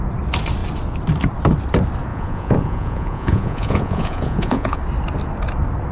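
Fishing tackle clicking and jingling in quick clusters as a bass is worked free of a landing net and lifted out, the loudest clinks about a second in.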